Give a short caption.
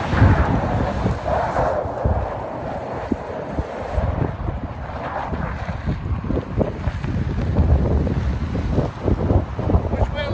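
The 2000 Ford E250 van's 5.4 Triton V8 driving past, with wind buffeting the microphone.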